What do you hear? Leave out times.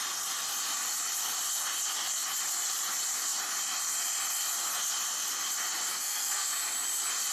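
Embraer EMB-135BJ business jet on the ramp with a steady high-pitched turbine whine and hiss.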